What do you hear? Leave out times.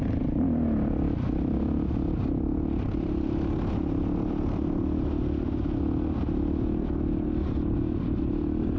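KTM four-stroke dirt bike engine running loud and continuous while being ridden, its note rising and falling with the throttle.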